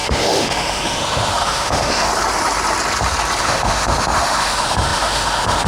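A steady hiss with scattered light clicks and crackles at irregular moments; no voice.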